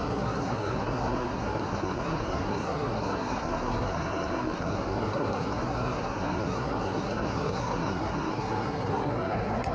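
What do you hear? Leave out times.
Steady, unbroken rush of flowing river water.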